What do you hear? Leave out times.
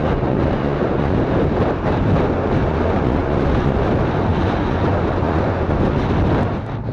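Heavy wind rushing over the action camera's microphone on a moving Yamaha FZ150i motorcycle, with the bike's single-cylinder engine running steadily underneath.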